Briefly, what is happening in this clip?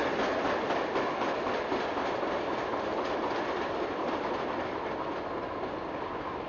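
Freight cars rolling past at close range, steel wheels clicking over the rail joints in a steady clatter.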